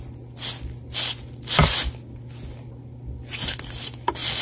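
A string of short rustling, scuffing bursts from a soft fabric hand puppet being moved about against the camera and its microphone. The loudest is about two seconds in, and a cluster comes near the end.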